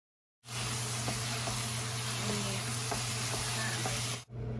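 Taro-stem curry with pork tail sizzling in a nonstick frying pan as it is stirred with a spatula, with a few light scrapes of the spatula. The sizzle starts abruptly after a short silence and cuts off shortly before the end, leaving a low steady hum.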